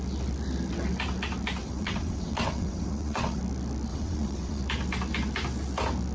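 Computer keyboard keystrokes as a login password is typed: separate key clicks in short runs with pauses between them, a few presses louder than the rest.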